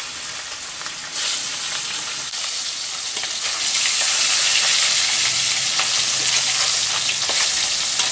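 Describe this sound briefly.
Pieces of rui fish frying in hot mustard oil in a wok.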